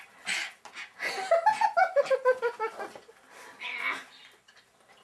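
A person laughing, a quick run of about ten laughs falling in pitch, followed by a short breathy noise.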